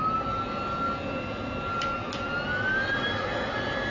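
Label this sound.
fan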